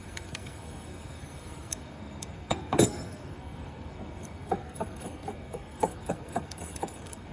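Metal clinks of an adjustable wrench working on a new stainless push-button switch's mounting nut on the floor scrubber's control panel. One loud sharp clink about three seconds in, then a run of small ticks, about four a second.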